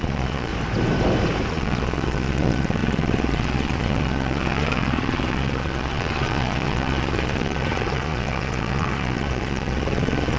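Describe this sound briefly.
Mil Mi-24V/35 helicopter running on the ground with its twin turboshaft engines and rotor: a loud, steady noise with a thin, high whine held throughout.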